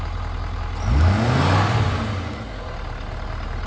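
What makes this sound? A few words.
diesel engine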